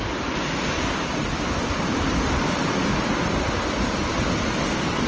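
Steady wash of sea surf on the beach, with some wind on the microphone.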